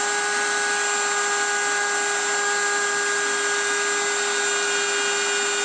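Bosch 1617 router running at a steady full speed in a router table, a loud, even whine with no change in pitch, as a straight bit flush-trims a workpiece to its pattern.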